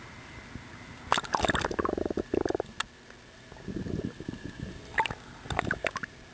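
Seawater sloshing and bubbling around a camera at the surface and as it dips underwater: a steady wash at first, then a loud gurgling stretch, a lower bubbling rumble and a few sharp knocks near the end.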